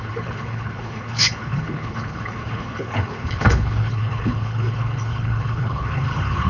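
Tour boat's engine running with a low, steady hum that grows a little louder after the middle. A couple of short, sharp high sounds come about one and a half seconds in and again near the middle.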